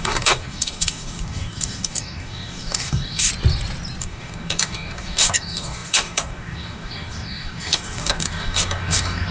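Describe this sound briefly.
Scattered sharp metallic clicks and clinks of a quarter-inch drive ratchet and 10 mm socket being fitted together and used to tighten the voltage regulator's bolts, over a faint low hum. Birds chirp faintly in the background.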